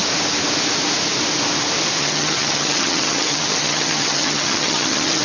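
Steady rushing background noise with a faint steady hum underneath, unbroken throughout.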